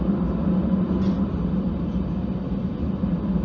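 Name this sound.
airliner cabin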